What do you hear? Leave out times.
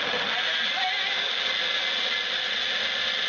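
Magic Bullet personal blender running at full speed, blending banana, protein powder and almond milk into a smoothie.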